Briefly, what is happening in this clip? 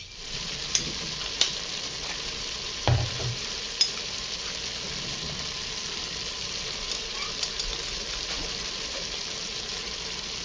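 Onions and strips of meat sizzling in an Instant Pot's stainless steel inner pot, a steady frying hiss.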